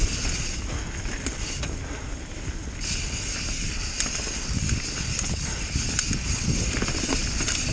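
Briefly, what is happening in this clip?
Bird Aeris mountain bike riding fast down a dirt trail: a steady rumble of tyres and wind on the camera's microphone, with frequent clicks, knocks and rattles from the bike over bumps and roots.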